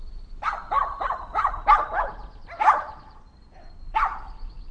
La Barriada B, La Cuesta, Santa Cruz de Tenerife, Spanien - perros pequeños
Little dogs doing their protecting dialog.